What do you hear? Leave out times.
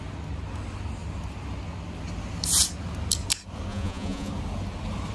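Steady low rumble of city traffic.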